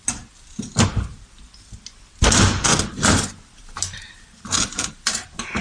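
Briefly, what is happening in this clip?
Metal hand tools clinking and knocking as a ring spanner is picked up and worked on the bolts of a Toyota Hilux D4D turbocharger's cast exhaust housing.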